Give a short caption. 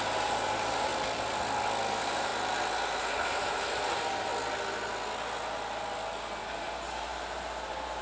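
Engine of a Bobcat 743 skid-steer loader running steadily while the machine pushes snow with its bucket and lifts it.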